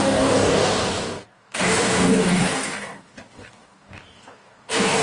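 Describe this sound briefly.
Reciprocating saw cutting through a plywood wall to open a square window.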